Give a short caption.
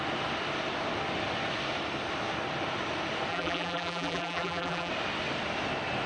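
Jet airliner engines running on the apron: a steady rumble with a thin high whine.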